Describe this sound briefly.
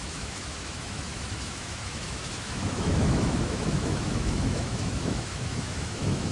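Steady rain hiss with low rolls of thunder.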